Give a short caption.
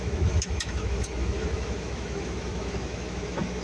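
Steady cockpit noise of a Dash 8 Q200's twin turboprop engines and propellers in flight on approach.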